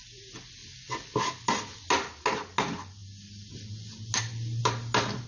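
Metal spoon stirring a dry, crumbly shredded chicken mixture in a stainless steel pan, scraping and striking the pan's sides in a series of sharp clinks that start about half a second in.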